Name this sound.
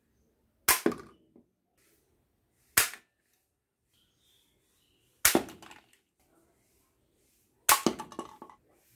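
toy gun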